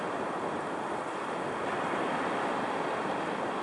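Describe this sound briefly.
Rough ocean surf breaking on a sandy beach.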